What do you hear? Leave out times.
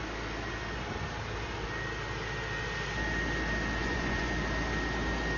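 Kubota M100GX tractor's diesel engine running while a tractor-mounted Pellenc leaf remover works the vine row, with a steady high whine over the engine.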